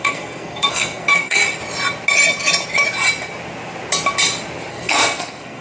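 Metal spoon scraping and clinking against a stainless-steel sauté pan as vegetables are scooped out, the strokes leaving short ringing tones. One louder knock comes near the end.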